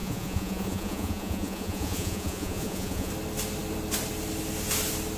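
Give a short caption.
Bucket truck's engine running steadily to power the boom.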